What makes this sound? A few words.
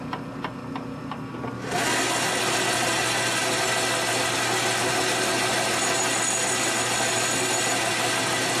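power tool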